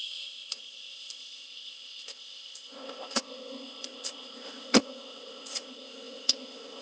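A steady, high chirring chorus of crickets and other insects, with a string of about nine sharp knocks or taps at irregular intervals, the loudest about five seconds in. A low steady hum joins about three seconds in.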